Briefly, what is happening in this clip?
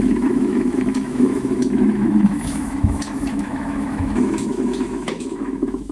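Motor-driven star-roller drum turning, with the firework stars tumbling and rattling inside.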